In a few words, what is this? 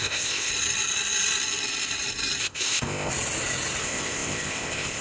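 grinder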